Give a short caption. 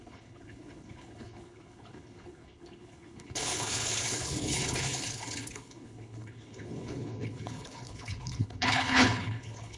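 Water rushing and splashing in a steel tray as split chickpeas (chana dal) are rinsed.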